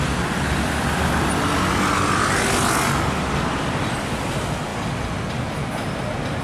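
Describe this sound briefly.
Steady city road traffic.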